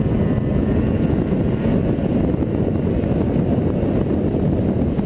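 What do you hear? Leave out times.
Snowmobile engine running steadily under way, with the hiss of wind and track.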